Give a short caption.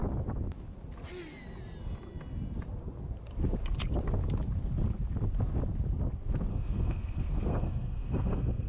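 Wind buffeting the microphone, a steady low rumble, with scattered clicks and knocks from fishing tackle being handled.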